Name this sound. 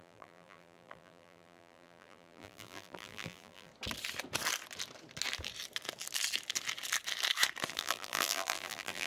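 card pack wrapper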